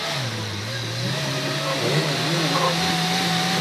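Suzuki Jimny's engine straining under load as it climbs a steep dirt slope. Its pitch rises about a second in, then holds high and steady, with the sound growing louder.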